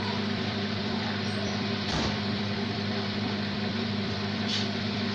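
Beko 6 kg front-loading washing machine running with a steady hum, broken by one sharp knock a little over one and a half seconds in.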